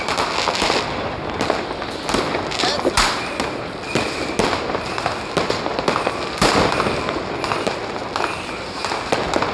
River Spree, Kreuzberg, Berlin, Germany - NYE / Sylvester Celebrations Jan 1st 2017
Tens of thousands of people on the banks of the river Spree letting off fireworks to celebrate New Years Eve / Day. VERY loud / intense - a lot of fireworks!
Binaural recording direct to a Zoom HN4.
Some level adjustment and EQ made in Logic Studio.